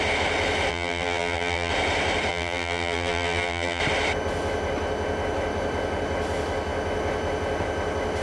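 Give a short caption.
Steady mechanical running noise: an even rush with a constant hum and whine.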